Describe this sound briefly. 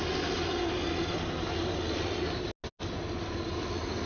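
Steady rumble of motor vehicle engines running nearby, mixed with outdoor noise.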